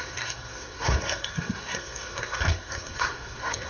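Cash-envelope binders handled on a countertop: a few soft thumps and scattered clicks as one binder is closed and set down and another is picked up and opened, with one sharper click about three seconds in.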